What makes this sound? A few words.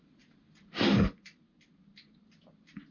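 breath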